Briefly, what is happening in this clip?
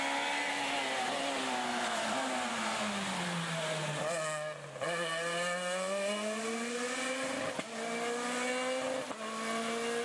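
Rally cars, among them a Peugeot 207 and a Citroën DS3, driven flat out one after another, engines revving hard. Each climbs in pitch and drops sharply at every gear change, with lifts and downshifts for the bends.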